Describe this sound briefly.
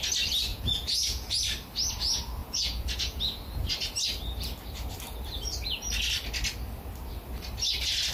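Eurasian tree sparrows chirping.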